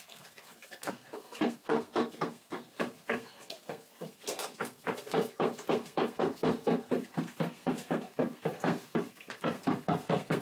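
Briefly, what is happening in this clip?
A dog licking and mouthing a whole raw chicken.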